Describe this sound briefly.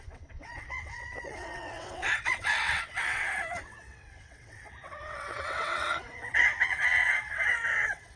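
Several gamefowl roosters crowing over one another, with clucking in between.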